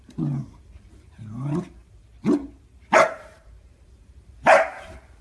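Corgi barking at its toy that has fallen off the couch: two lower, longer calls, the second rising, then three short sharp barks, each louder than the last.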